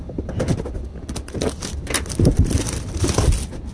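Utility knife slitting the plastic shrink-wrap seal on a smartphone box, with the thin film crinkling and tearing as it is cut and pulled away in short scratchy bursts.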